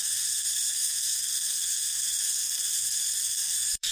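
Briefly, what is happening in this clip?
Loud, steady chorus of insects, shrill and unbroken.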